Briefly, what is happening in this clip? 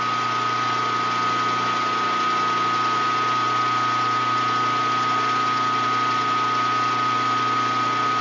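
Milling machine spindle running steadily with a high, even whine while a drill bit bores a hole in a metal plate.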